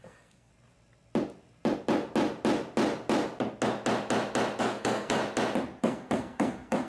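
Hammer striking a wooden stretcher frame to tack a canvas down: a first blow, then quick, even blows at about four a second.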